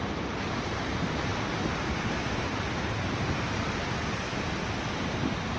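Sea surf breaking and washing over a rocky shore: a steady rush of waves and churning foam.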